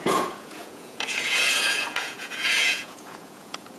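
Kitchen handling noises: a sharp clatter a moment in as a utensil is put away in a drawer, then two rasping scrapes, the first about a second long and the second shorter, with a click between them.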